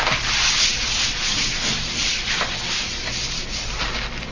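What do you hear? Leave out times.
Gritty back-and-forth rubbing on the frosted glass slab used for grinding pigments. It starts lighter.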